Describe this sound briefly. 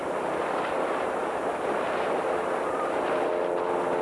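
Steady rushing of water and wind from a motor launch running alongside a rowing shell.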